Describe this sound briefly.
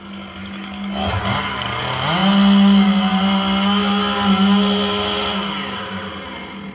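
Stihl MS 661 two-stroke chainsaw idling.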